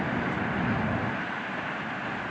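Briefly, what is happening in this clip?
Road traffic passing.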